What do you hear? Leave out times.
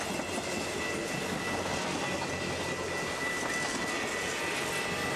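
Alaska Railroad Denali Star passenger cars rolling past with a steady rumble and wheel clatter.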